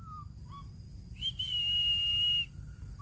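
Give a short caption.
Three loud, high whistles.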